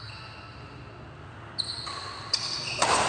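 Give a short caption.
Badminton rally: rackets striking the shuttlecock with sharp pops, and short high squeaks of shoes on the tiled court floor.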